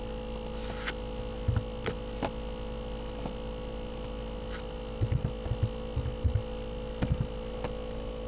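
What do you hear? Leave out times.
Steady electrical hum with bursts of computer keyboard typing, quick runs of short clicks, several times.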